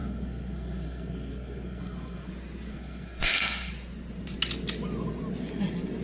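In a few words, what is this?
air rifle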